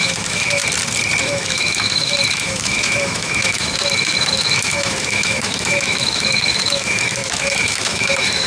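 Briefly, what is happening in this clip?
Wood fire crackling with irregular sharp pops, over a looped night-forest chorus.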